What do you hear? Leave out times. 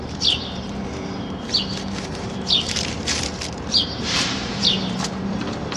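A small bird chirping over and over.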